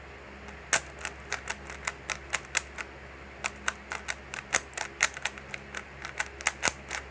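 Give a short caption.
3x3 Rubik's cube being turned fast by hand: irregular runs of sharp plastic clicks as the layers snap round, over a low steady hum.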